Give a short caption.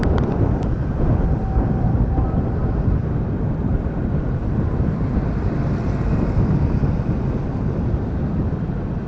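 Wind rushing over the microphone of a moving motorcycle, with engine and road noise, in a steady continuous rumble.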